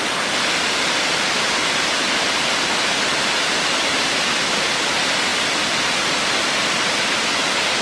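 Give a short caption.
Steady, unbroken rush of water from a waterfall cascading over rocks.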